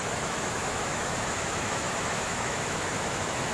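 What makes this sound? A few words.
spillway water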